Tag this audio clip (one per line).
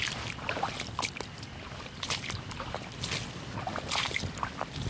boots
field-recording
flooding
footstep
footsteps
liquid
rain-boots
step
steps
stomping
wading
walk
walking
water